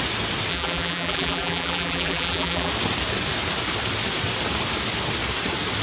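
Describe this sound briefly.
Forest stream spilling over small waterfalls: a steady, bright rush of running water.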